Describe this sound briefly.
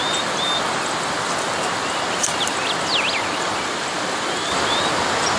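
Small birds chirping and singing in short repeated notes and quick whistled sweeps.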